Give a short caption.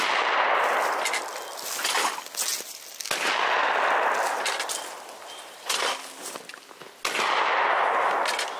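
Shotgun firing at clay targets.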